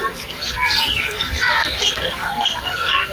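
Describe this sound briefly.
Small birds chirping and twittering: many short, high calls in quick succession, with no let-up.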